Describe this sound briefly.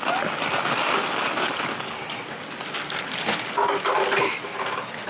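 Close-up eating sounds: chewing and crunching spicy chicken feet and crackers.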